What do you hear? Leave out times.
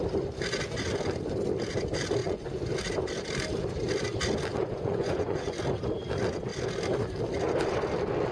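Wind buffeting the microphone of a bicycle-mounted camera while riding, over a steady rumble from the tyres on rough dirt, with frequent small clicks and rattles from the bike.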